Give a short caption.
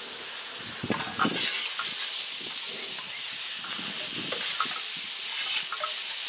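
Cauliflower rice, chicken and eggs sizzling steadily on a hot flat-top griddle, with the sharp clicks and scrapes of a metal spatula on the griddle plate.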